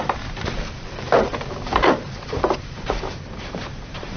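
Slow, soft footsteps, one step about every half second to a second, in a quiet room.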